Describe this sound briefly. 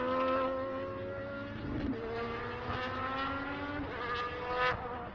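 1996 Alfa Romeo 155 DTM V6 Ti's 2.5-litre naturally aspirated V6 racing engine revving hard as the car accelerates round the track. Its pitch climbs steeply in each gear and is broken by sharp cuts at the gear changes.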